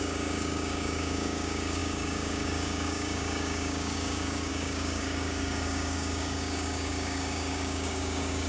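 An engine idling steadily: an even, unchanging hum.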